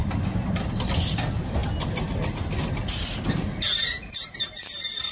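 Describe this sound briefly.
Oigawa Railway Ikawa Line passenger train running past a station platform.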